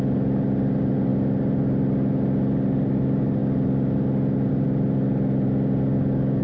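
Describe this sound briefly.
Beechcraft Bonanza's six-cylinder piston engine and propeller at climb power, heard inside the cockpit as a loud, steady drone that holds one pitch throughout.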